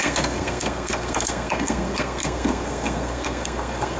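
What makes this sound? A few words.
hex key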